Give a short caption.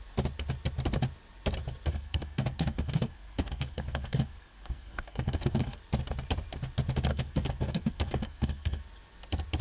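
Typing on a computer keyboard.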